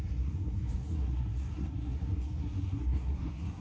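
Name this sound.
SUV engine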